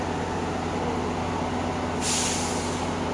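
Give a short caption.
A Brookville BL36PH diesel passenger locomotive idling at the platform: a steady, loud engine rumble and hum, broken by a few short hisses of air.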